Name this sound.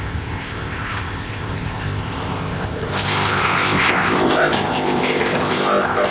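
propeller aircraft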